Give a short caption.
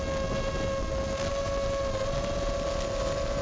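Small FPV quadcopter's motors humming steadily in flight: a loud, steady whine that wavers slightly in pitch, over a bed of hiss.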